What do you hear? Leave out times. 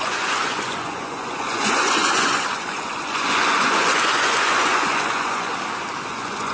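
Ocean surf: waves washing in.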